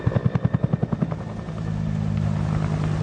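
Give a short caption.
Two-bladed Huey-type military helicopter flying low past and banking, its main rotor beating rapidly.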